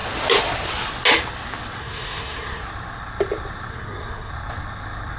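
Gasoline being poured from a small spouted can into a carburetor's metal float bowl: two sharp clicks as the can and bowl are handled, then a faint soft trickle.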